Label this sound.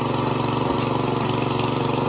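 engine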